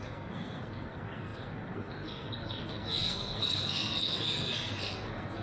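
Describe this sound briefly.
Birds chirping, sparrows and an Indian parrot at their feed: scattered short high chirps over a steady background hiss.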